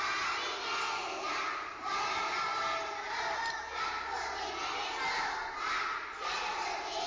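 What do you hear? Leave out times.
A large group of young children loudly reciting Telugu verses in unison, chanting the lines together in phrases with short breaks between them.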